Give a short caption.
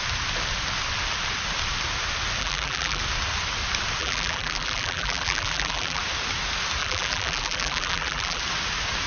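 Steady summer rain falling on a meadow of grasses and wildflowers: an even hiss with scattered faint drop ticks and a low rumble underneath.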